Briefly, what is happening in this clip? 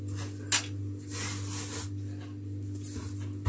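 Hands handling and folding a sheet of puff pastry on a floured marble counter: soft rustles and light pats over a steady low hum.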